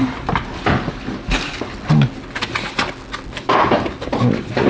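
A hand tossing fish chunks in a plastic bowl of egg and cornmeal to bread them: irregular soft pats, clicks and scuffles, with a louder scuffle a little past the middle.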